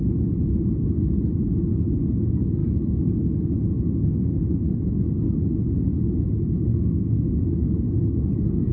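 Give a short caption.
Boeing 737-800's CFM56-7B turbofan engines at takeoff thrust, heard inside the cabin during liftoff and the initial climb: a loud, steady low rumble that does not change.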